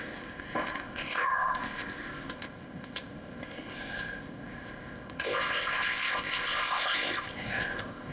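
Water splashing and pouring, loudest for about two seconds past the middle. Near one and a half seconds in, a sharp, short high call falling in pitch stands out as the loudest moment.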